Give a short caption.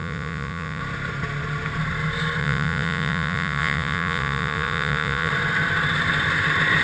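Snowmobile engine running under way along a trail, its pitch shifting gently.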